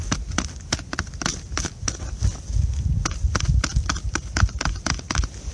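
Snow being dug and packed by hand against a tarp's edge: a quick, irregular series of sharp crunches and clicks, about two or three a second, that thins out near the end.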